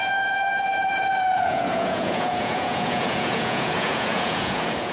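A passing train's horn sounding one long blast that dips slightly in pitch and fades about two seconds in, over the steady rush of the train running past at speed.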